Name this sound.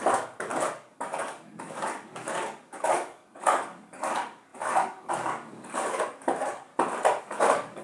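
pig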